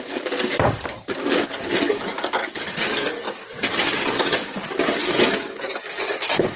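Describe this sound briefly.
Broken rock chunks clattering and knocking against each other as they are loaded into wheelbarrows.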